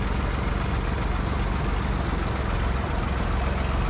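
Diesel engines of a New Holland 3630 and a Swaraj 855 tractor running steadily, the two tractors chained back to back and pulling against each other in a tug-of-war.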